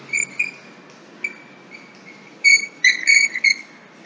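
A small bird chirping: short, high notes, a few scattered at first and then a quick cluster of chirps in the second half.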